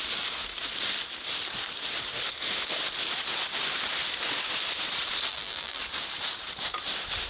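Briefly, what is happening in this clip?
Hikers' boots crunching and shuffling through a thick layer of dry fallen leaves, a steady run of rustling steps.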